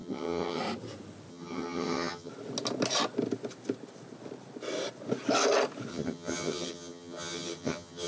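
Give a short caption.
A pen drawing on paper.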